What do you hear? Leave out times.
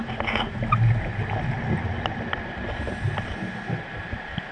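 A scuba diver breathing underwater.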